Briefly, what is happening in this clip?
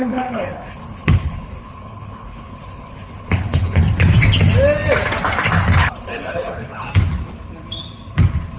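Basketball bouncing on a hard indoor court floor during a game, in sharp repeated knocks.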